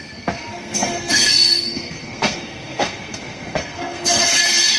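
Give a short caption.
LHB passenger coaches of an express train rolling slowly into a station.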